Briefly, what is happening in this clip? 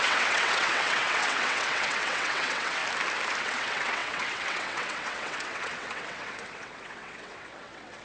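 Large audience applauding.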